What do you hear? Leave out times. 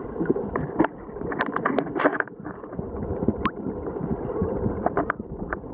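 Muffled underwater sound picked up by a camera in a waterproof housing while snorkelling: water sloshing and bubbling against the housing, with many scattered sharp clicks.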